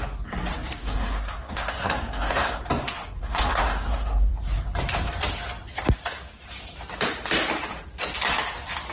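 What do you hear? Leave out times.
Aluminum foil tape crinkling and rustling as it is pressed and rubbed down by hand along a seam of foil-faced rigid foam insulation board.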